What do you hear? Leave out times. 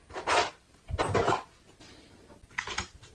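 Cardboard packaging being handled: irregular scraping, rustling and tearing of cardboard as the box of a Deli magazine holder is opened and cardboard sheets are pulled from between its plastic panels. A few soft knocks of plastic against the desk.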